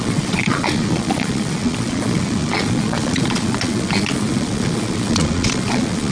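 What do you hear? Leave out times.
Light plastic clicks and taps, irregular and spread through, as a baby handles a small multi-piece plastic toy.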